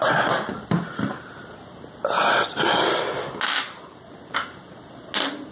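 Small clicks and knocks of a screwdriver and a mini PC motherboard with its metal heat sink being handled and set down on a wooden desk, with a short scraping rustle a little over one and a half seconds in.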